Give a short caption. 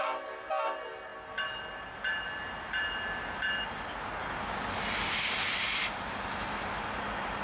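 Norfolk Southern SD60E diesel locomotive departing, sounding its Leslie RS5T five-chime air horn.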